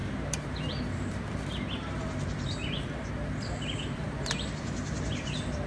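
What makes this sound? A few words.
bird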